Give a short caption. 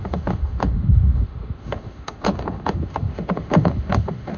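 Irregular light clicks, knocks and small metallic clinks, in clusters, from hands working loose the bolts of a Tesla Model Y's plastic frunk trim panel, over a steady low rumble.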